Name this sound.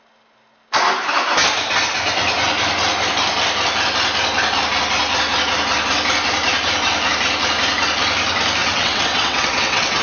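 motorcycle engine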